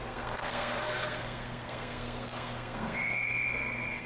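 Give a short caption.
Hockey play on a sport-court rink.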